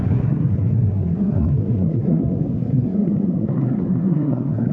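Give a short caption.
Thunder.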